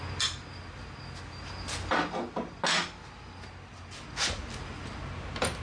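Metal hand tools and parts clanking against a steel motorcycle lift table: several separate knocks, the loudest about three seconds in, over a low steady hum.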